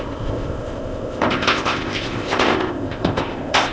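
Metal baking tray clattering against the oven rack as the next batch of scones goes into the oven: scraping and several sharp knocks in the second half.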